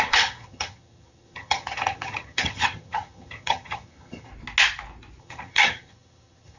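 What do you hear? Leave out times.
Sharp clicks and knocks of a drone's hard plastic shell being pressed together and handled, with softer rustling between.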